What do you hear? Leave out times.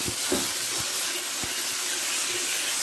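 Ground beef sizzling in a non-stick skillet as a steady hiss, with scattered clicks and taps of a utensil breaking up the meat against the pan.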